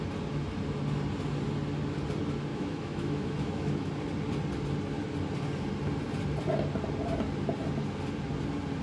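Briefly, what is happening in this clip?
Steady low hum of a running fan throughout, with faint sounds of thick cake batter being poured and pushed out of a plastic bowl with a spatula.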